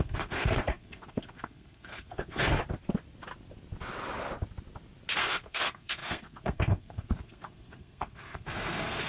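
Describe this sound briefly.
Scattered knocks, clicks and scrapes of hands-on work fitting kitchen wall cabinets.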